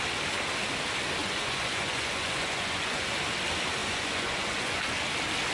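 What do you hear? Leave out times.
Water rushing steadily over and through the wedgewire of a Coanda intake screen.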